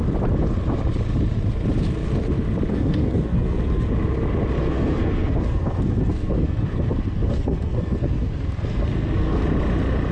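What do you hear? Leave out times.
Small motorcycle running along a rough dirt road, its engine and tyre noise mixed with wind buffeting the microphone and occasional knocks from bumps.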